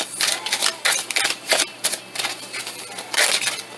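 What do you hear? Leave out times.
Tarot deck being shuffled by hand: a quick, uneven run of card clicks and snaps.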